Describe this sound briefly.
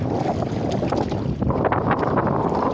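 Steady rumbling wind noise buffeting the microphone on an open boat at sea, rising and falling in strength.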